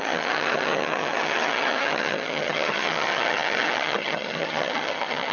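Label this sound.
passenger train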